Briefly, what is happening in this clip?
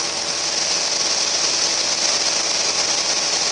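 Cabin noise of a Piper Cherokee Arrow light aircraft in flight: the single piston engine and propeller drone steadily under an even rush of air.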